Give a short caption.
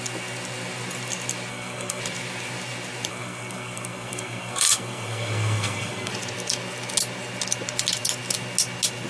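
Scattered clicks and taps of the plastic housing and small metal parts of a Makita M693D impact driver being handled and fitted together by hand.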